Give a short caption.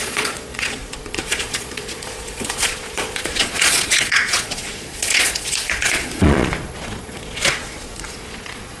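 Gloved hands pulling, folding and kneading a mass of hot cooked sugar, with constant irregular crinkling and crackling as the sticky sugar stretches and the gloves rub it. This is sugar pulling, which turns the clear amber sugar opaque white.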